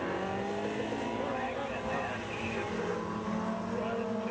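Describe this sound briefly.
A pack of dwarf race cars lapping a dirt oval. Several high-revving engines overlap, their pitch repeatedly rising and falling as the cars accelerate and back off.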